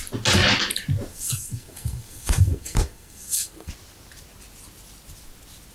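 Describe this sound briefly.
Sleeved trading cards handled on a playmat.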